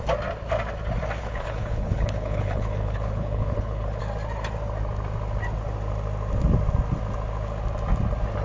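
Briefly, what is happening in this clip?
JCB 3DX backhoe loader's diesel engine running under load as the backhoe arm digs and swings, its note shifting as the hydraulics work.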